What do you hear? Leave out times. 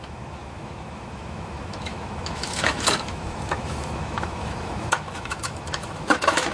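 Red plastic engine cover being fitted back over a Briggs & Stratton lawnmower engine: scattered clicks, knocks and rattles of plastic and metal parts being handled and set in place.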